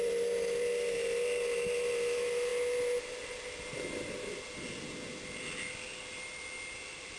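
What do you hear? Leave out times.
Electric motor and propeller of a radio-controlled model submarine whining underwater, a steady tone.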